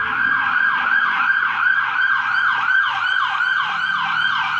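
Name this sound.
car engine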